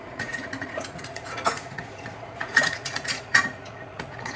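Irregular metallic clinks and knocks as a kitchen faucet is worked and pressed down into its mounting hole in the countertop, the loudest tap about three and a half seconds in.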